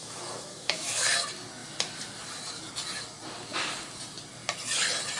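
Wooden spoon stirring hot sweetened milk in a nonstick pot, scraping round the pan in two quiet swishes, with a few light taps of the spoon against the pan, as the sugar is stirred in to dissolve.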